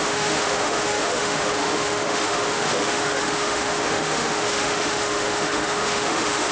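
Steady drone of a cruise ship's machinery on its top deck, holding two steady tones, over a constant rushing noise.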